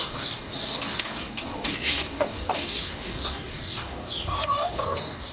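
Hens clucking and calling in a henhouse, with many quick high chirps throughout and one drawn-out call near the end.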